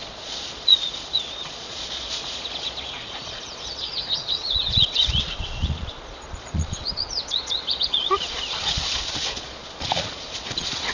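Gordon Setter puppies squealing in quick runs of high-pitched squeaks while play-fighting, with a sliding whine, amid rustling and thumps of the tussle on grass.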